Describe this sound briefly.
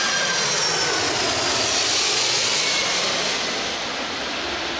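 Boeing 747 approaching low overhead: loud, steady jet engine noise with high fan whines sliding down in pitch.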